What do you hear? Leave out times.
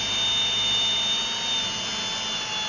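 Cordless drill whining as it match-drills holes through the aluminium seat belt bracket and airframe.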